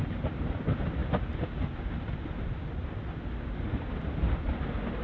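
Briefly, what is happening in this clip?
Low rumbling of an erupting volcano's fissure and lava field.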